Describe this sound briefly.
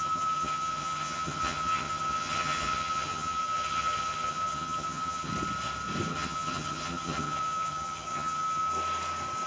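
Feed mill machinery running with a steady, high-pitched motor whine, held at one pitch.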